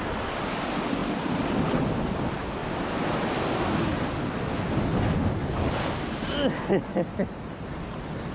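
Atlantic sea waves surging and breaking, with wind buffeting the microphone. A few short pitched sounds stand out about six and a half seconds in.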